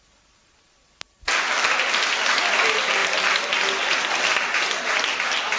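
A short click, then about a second in, sudden applause from a crowd in a hall, many hands clapping steadily.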